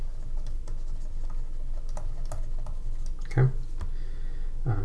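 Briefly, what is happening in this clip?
Stylus tapping and scratching on a drawing tablet during handwriting: scattered light clicks over a steady low hum.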